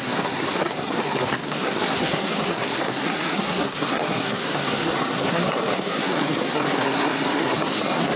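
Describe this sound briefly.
Dnepr 650 sidecar motorcycle's flat-twin engine running steadily under way, heard from the sidecar, mixed with wind and road noise.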